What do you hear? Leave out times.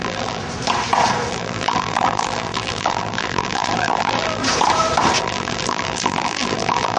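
One-wall handball being played: the rubber ball slaps sharply and irregularly off the hand, the concrete wall and the ground, many short smacks, with players' voices calling out.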